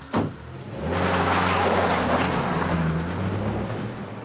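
A car door shuts with a thud, then an SUV's engine runs loud as the vehicle drives off, its sound fading near the end.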